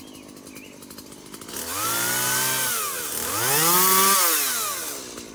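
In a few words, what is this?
chainsaw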